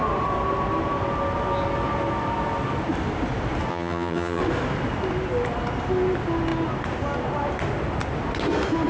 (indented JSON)
{
  "title": "Linjiang Park., Da’an Dist., Taipei City - in the Park",
  "date": "2012-02-13 20:09:00",
  "description": "Park at night, Traffic noise, in the Park, A group of middle-aged women are practicing dancing\nSony Hi-MD MZ-RH1 + Sony ECM-MS907",
  "latitude": "25.03",
  "longitude": "121.56",
  "altitude": "21",
  "timezone": "Asia/Taipei"
}